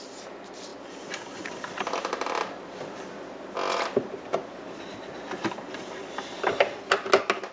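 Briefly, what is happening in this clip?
Kitchenware being handled on a counter: scattered light knocks, clicks and rubbing from bowls and utensils.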